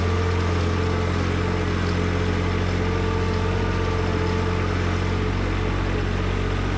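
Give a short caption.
John Deere 1025R compact tractor's three-cylinder diesel engine running steadily while the tractor is driven.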